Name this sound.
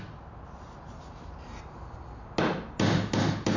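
hammer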